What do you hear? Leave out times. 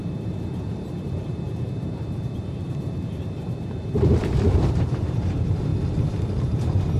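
Steady roar of a Boeing 787-9 airliner's cabin on final approach, heard from inside the cabin.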